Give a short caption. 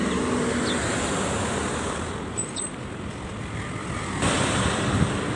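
City street traffic noise.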